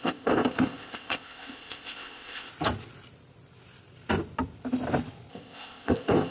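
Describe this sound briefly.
Light knocks and clicks of a gloved hand handling white PVC drain pipe and fittings, coming in several short clusters with quiet gaps between.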